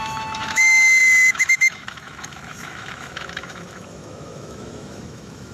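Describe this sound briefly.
The last notes of a station chime.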